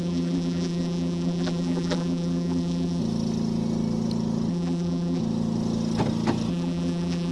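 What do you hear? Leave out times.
An engine idling steadily, a constant unchanging hum.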